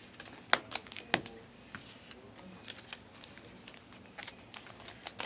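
Stack of trading cards being handled and flipped through one by one: faint, irregular clicks and light rustling as card edges slide against each other.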